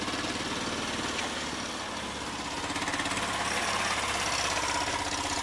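Small car engine running as the car drives along, a steady note with a fast, even pulse. The note rises slightly past the middle.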